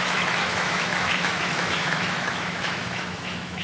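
Audience applause, an even patter of many hands clapping that slowly fades toward the end.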